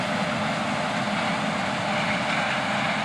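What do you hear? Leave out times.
Steady drone of a John Deere S780 tracked combine harvesting corn, with a steady whine on top. A tracked tractor pulling a grain cart runs alongside.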